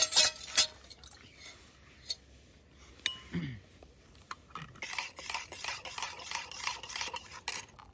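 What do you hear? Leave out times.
Metal camp cookware clinking and scraping: a spoon against a stainless steel mug and pot.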